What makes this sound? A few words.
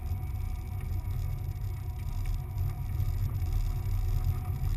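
car engine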